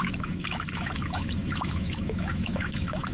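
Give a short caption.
Muddy water running and churning through a narrow channel into a fish trap, a low steady rush with scattered small splashes and clicks.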